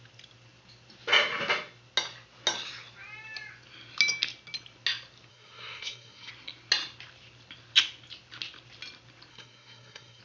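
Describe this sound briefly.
Sharp clicks and taps of boiled balut eggshell being cracked and peeled over a ceramic plate, several of them loud knocks. Between them come a few quick runs of short, high animal calls.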